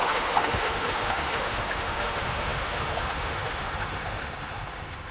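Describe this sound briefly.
Steady running-water sound of a small rock waterfall spilling into a pond.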